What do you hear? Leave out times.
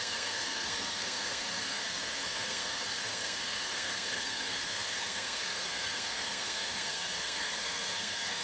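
Water from a bathroom faucet running into a plugged sink as it fills.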